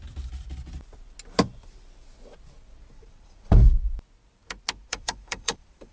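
Clicks from switches in a Mercedes-Benz cabin, a heavy thump near the middle, then a quick run of six clicks. About five and a half seconds in, an electric seat motor starts a steady whine as the seat-adjustment switch on the door is worked.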